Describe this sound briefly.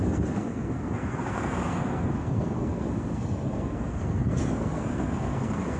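Freight train autorack cars rolling past on steel wheels, a steady loud rumble of wheels on rail.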